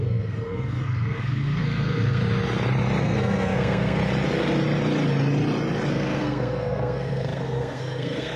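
Small motorcycle engines running at low road speed, with rushing wind and road noise that swells in the middle and eases near the end.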